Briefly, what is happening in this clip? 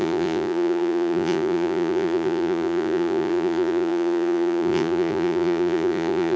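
Small stepper motors of a mini CNC machine whining at one steady pitch while it moves a pen over paper, with a few faint ticks.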